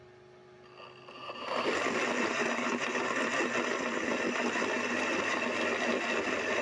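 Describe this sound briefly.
Homemade 12 V DC blender (an AC blender converted to run on a DC battery) running, blending ginger in plenty of water. A few light knocks come first.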